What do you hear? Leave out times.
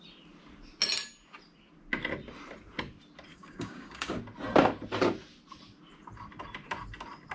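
Pliers and gloved hands working parts off a network switch's circuit board and metal chassis: scattered clicks, snaps and short metal scrapes.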